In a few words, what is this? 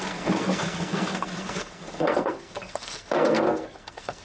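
firewood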